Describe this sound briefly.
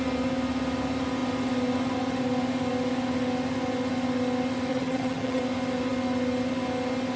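Four-sided planer (moulder) over a steady rush of workshop machinery.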